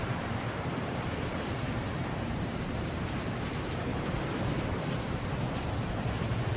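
Steady rushing noise of sea surf and wind, with an uneven low rumble underneath.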